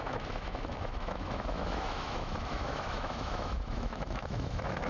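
Wind buffeting the microphone from a moving car, with steady road and tyre rumble underneath.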